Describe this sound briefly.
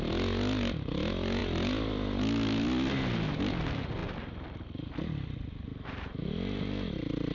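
2006 Honda CRF450R's four-stroke single-cylinder engine with an FMF full exhaust system, revving up and down over and over as the dirt bike is ridden through sand. Wind buffets the microphone over it.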